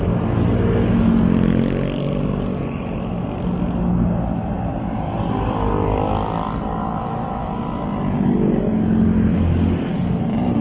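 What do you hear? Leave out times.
A long line of motor scooters riding past one after another, their small engines swelling and fading and sliding in pitch as each one goes by.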